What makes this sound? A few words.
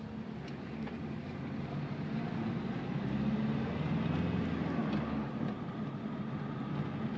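car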